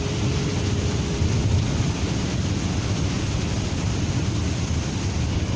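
Steady rush of heavy rain and road noise heard from inside a moving vehicle's cabin. A faint steady hum fades out about one and a half seconds in.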